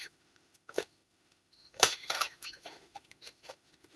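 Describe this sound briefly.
Kale (sukuma wiki) leaves being plucked off the plants by hand.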